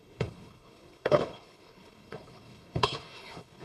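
Cookware handling: a glass pot lid lifted off a pot and set down on a glass-ceramic cooktop, with three separate knocks and clinks, the loudest a little over a second in.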